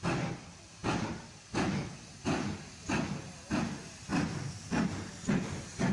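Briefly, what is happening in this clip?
GWR Hall class 4-6-0 steam locomotive Kinlet Hall pulling away with its train.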